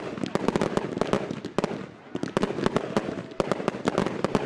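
Aerial fireworks bursting in rapid, overlapping succession in a finale barrage: many sharp bangs a second over a crackling haze, with a brief lull about two seconds in.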